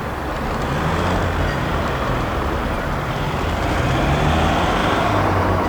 Berlin: Vermessungspunkt Maybachufer / Bürknerstraße - Klangvermessung Kreuzkölln ::: 12.04.2011 ::: 16:57
Berlin, Germany, 12 April 2011